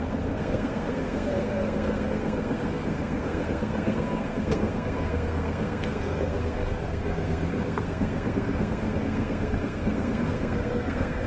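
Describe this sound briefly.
Running noise of a moving ÖBB passenger train heard from inside the carriage.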